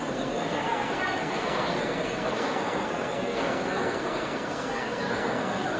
meenakshi temple - madurai, tamil nadu, india - meenakshi temple
An evening stroll through the Meenakshi Temple compound.
Recorded November 2007
27 November 2007, ~16:00